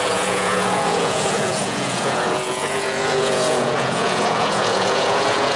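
A pack of Super Late Model stock cars racing, several V8 engines running hard at once. Their engine notes overlap and shift slightly in pitch as the cars pass.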